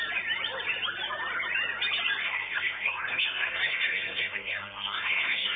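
White-rumped shamas (murai batu) singing, a dense overlapping stream of fast, varied chirps and whistles from several birds at once.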